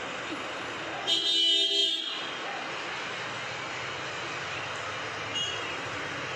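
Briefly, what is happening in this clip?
Steady street traffic noise.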